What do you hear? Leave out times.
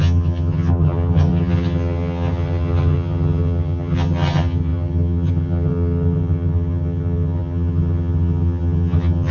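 An engine running steadily at a low pitch, with many irregular sharp clicks and knocks over it from work on roots and rocks in the trench.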